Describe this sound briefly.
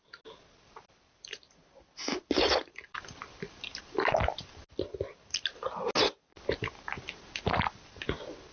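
Close-miked eating of pudding from a plastic cup with a metal spoon: sharp spoon clicks and scrapes against the cup between short bouts of wet chewing and lip sounds.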